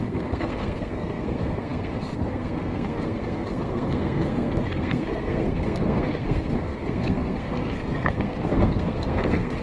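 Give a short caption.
A mountain bike rolling along a dirt track, heard through a handlebar-mounted camera: steady wind noise on the microphone and tyre rumble, with scattered small clicks and rattles from the bike over bumps.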